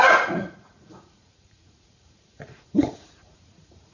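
A corgi barks once, loudly, just after the start, then a shorter, sharp sound follows about three seconds in.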